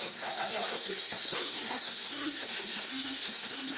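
Group jam on homemade percussion: shakers and rattles made from household materials hissing without a break, with many scattered knocks and taps on boxes and tubs, several players at once.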